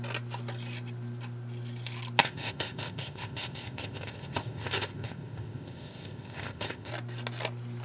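Small scissors snipping around the edges of photographic prints in a quick run of short cuts, one sharper snip about two seconds in. A steady low hum runs underneath.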